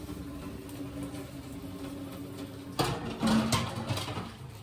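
Dishes being washed by hand at a kitchen sink: a steady machine-like hum, then steel utensils and pans knocking and clattering several times from about three seconds in.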